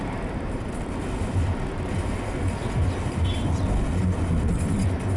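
Car driving slowly, with steady low engine hum and road noise.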